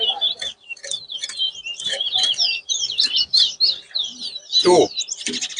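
Towa-towa seed finch singing a fast, continuous run of chirping, warbling notes in a bird-singing match. A short, louder sound with a low component breaks in about five seconds in.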